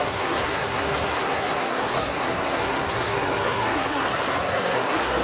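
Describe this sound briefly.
Steady, even rushing noise with no engine tone and no separate events.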